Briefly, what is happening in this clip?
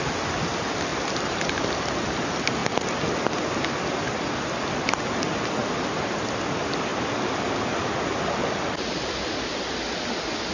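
Steady rushing of fast-flowing floodwater running over a road, mixed with rain and light ticks of drops.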